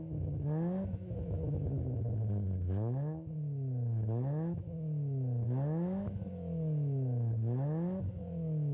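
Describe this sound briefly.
Ford Lynx's four-cylinder engine free-revving through an aftermarket axle-back exhaust: blip after blip.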